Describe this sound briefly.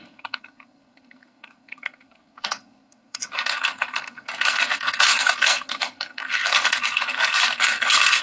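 2x2 speed cube turned at full speed.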